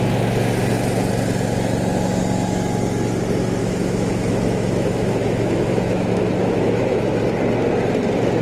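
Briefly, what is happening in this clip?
Long 7½-inch-gauge riding train rolling past on steel rails, a steady rumble of wheels on track.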